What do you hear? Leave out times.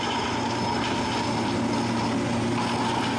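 Hitachi Zaxis 470 LCH excavator's diesel engine running steadily under working load, its note shifting up and down several times as the hydraulics swing and work the bucket.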